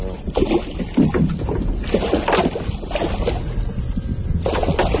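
Irregular knocks and handling noise in a small boat, with water sloshing against the hull, as an angler whose rod has just snapped hauls a hooked grouper up by the line. A steady high hiss runs underneath.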